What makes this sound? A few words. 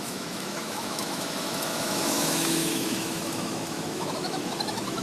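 traffic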